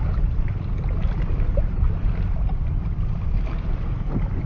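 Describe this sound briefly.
Wind rumbling steadily on the microphone, with choppy sea water washing around a small boat.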